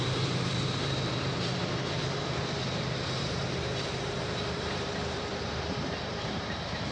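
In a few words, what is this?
freight train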